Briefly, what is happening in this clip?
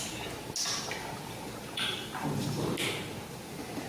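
Close-miked eating sounds of children biting into and chewing juicy green-skinned orange segments.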